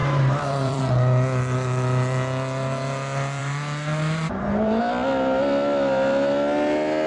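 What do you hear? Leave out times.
Fiat 127 Sport competition cars' small four-cylinder engines revving hard, the pitch climbing through each gear and dropping at the shifts and lifts. There are several separate runs, one after another.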